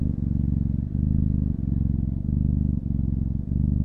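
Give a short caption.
A cat purring: a low rumble that pulses evenly and keeps on without a break.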